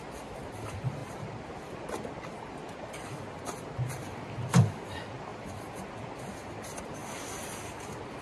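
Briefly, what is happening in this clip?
Steady rush of a shallow creek.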